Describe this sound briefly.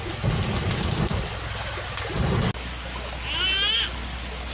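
Steady high-pitched insect drone.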